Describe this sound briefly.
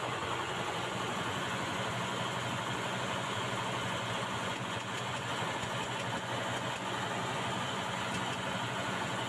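Vehicle engine idling steadily, heard close up from underneath the vehicle.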